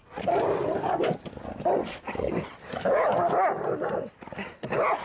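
Pet dog barking and whining excitedly in rough play, in several short bursts with brief gaps between them.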